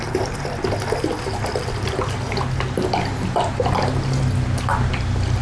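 Enzyme cleaner being poured from a plastic gallon jug into the tank of a pump garden sprayer, with scattered small clicks and splashes through the pour.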